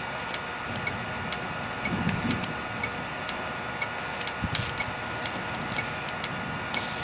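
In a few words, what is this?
electric spark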